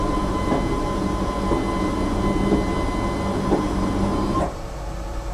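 Stepper motor of a mower unit's cutting-height adjuster running steadily with a whine, with a faint tick about once a second, as it drives the cutting knife to a 20 mm height; it stops abruptly near the end.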